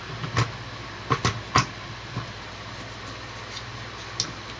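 A handful of short, sharp clicks and knocks from a plastic dust-collection cover being worked and lined up into its slot under a router, the loudest a little under two seconds in, over a low steady hum.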